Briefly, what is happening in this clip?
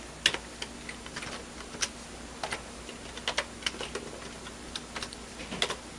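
Computer keyboard keys tapped in an irregular run of single clicks as someone types, with a faint steady hum underneath.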